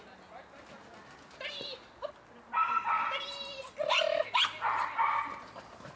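Small dog yapping in high-pitched barks, in a few bursts through the middle.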